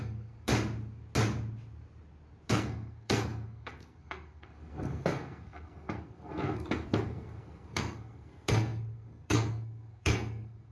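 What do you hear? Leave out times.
Hand hammer striking a steel drift on a truck driveshaft universal joint's bearing cup to drive the cup through the yoke.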